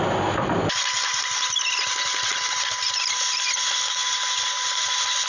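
Henry HVR200 cylinder vacuum cleaner running while it is pushed over carpet: a steady whine over a high hiss, with scattered small ticks. The sound changes abruptly about half a second in.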